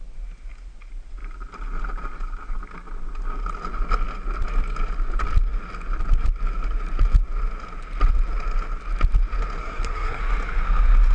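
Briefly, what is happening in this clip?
Wind buffeting the onboard camera microphone and small urethane wheels rolling on asphalt as a gravity-powered downhill trike descends.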